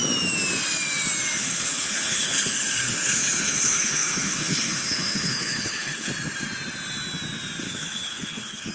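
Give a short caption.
Learjet 25's number-one engine, a General Electric CJ610 turbojet, running with a steady high whine.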